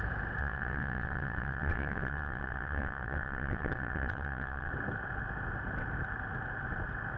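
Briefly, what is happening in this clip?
Steady wind rush and drone of a vehicle riding along a highway, picked up by a camera mounted on it, with a constant high whine over the rumble.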